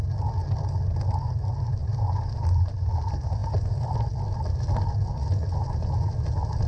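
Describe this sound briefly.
Steady riding noise from a bicycle on a snowy, icy path: a low rumble of wind and tyre roll on the camera microphone, with a fainter fluttering crunch and hiss above it.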